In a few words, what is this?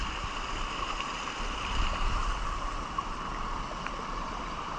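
waterfall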